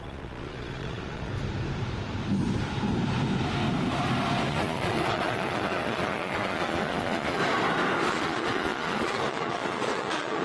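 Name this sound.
freight train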